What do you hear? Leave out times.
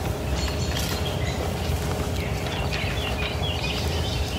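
Birds singing faintly, short chirping phrases repeated again and again, over a low steady background hum.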